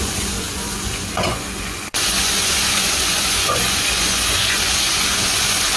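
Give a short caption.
Sliced onion, cabbage and capsicum sizzling in hot oil in a frying pan as they are stirred with a spatula: a faint, steady frying hiss.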